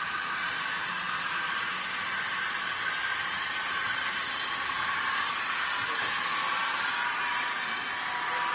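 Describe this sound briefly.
HO scale model freight train with diesel locomotives running along the track: a steady mechanical whir and clatter of the motors and wheels on the rails.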